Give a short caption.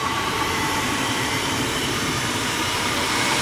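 A DB class 425 electric multiple unit passing on the rails.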